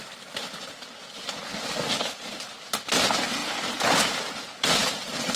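Dry leaves, bamboo stems and twigs rustling and crackling as a person pushes through dense undergrowth, with sharper crackles about three, four and five seconds in.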